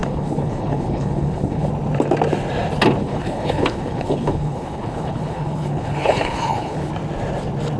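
Outboard motor of a small fishing boat running steadily with a low hum, with a few sharp clicks about one and a half and two and a half seconds in.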